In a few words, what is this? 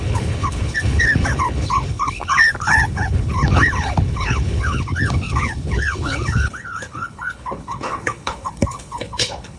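puppies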